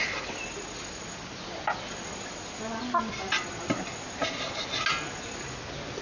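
A metal spoon clinking and scraping against an aluminium cooking pot a few times while fried fish pieces are lifted out, with chickens clucking now and then.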